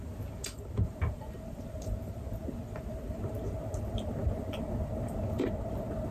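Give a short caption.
Eating sounds.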